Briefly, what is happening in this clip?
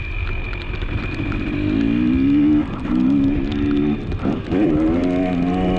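2023 KTM 300 XC's single-cylinder two-stroke engine under way on the dirt bike, its revs rising and falling as the throttle is worked.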